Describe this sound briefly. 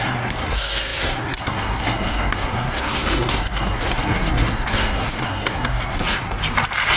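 Close-miked eating: a person chewing and crunching a mouthful of food in a dense run of crackles, with a wooden spoon scraping the food.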